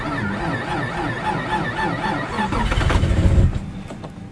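Nissan Skyline V35 engine being cranked by the starter at about −30 °C. The cranking rises and falls in pitch about four times a second with the compression strokes, then stops after about three and a half seconds without the engine catching: a failed first start attempt in deep cold.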